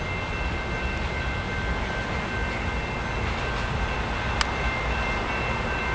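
BNSF diesel locomotive approaching at the head of a grain train of covered hoppers, its engine and wheels giving a steady low rumble, with a few faint steady high tones over it and one sharp click about four and a half seconds in.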